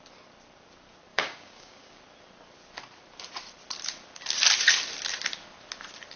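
A single sharp tap about a second in, then a Magic: The Gathering booster pack's foil wrapper crinkling and tearing as it is ripped open, in a run of crackly bursts that grow loudest in the second half.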